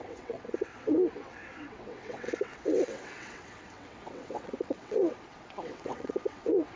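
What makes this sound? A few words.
pigeon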